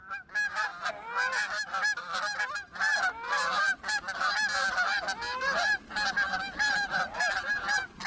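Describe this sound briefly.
A flock of Canada geese honking, many calls overlapping.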